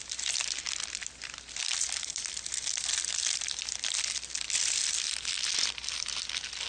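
Plastic specimen bag being tucked into a Ziploc bag, crinkling and rustling throughout, with a single sharp click about five and a half seconds in.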